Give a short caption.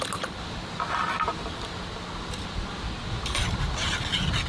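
A drink poured from a stainless steel insulated bottle into a titanium mug.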